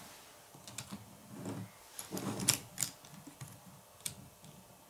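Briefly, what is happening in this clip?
Plastic K'nex rods and connectors being handled and snapped together: irregular sharp clicks and snaps, with a few longer spells of busy plastic clatter.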